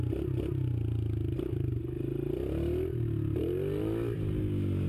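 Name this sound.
dirt bike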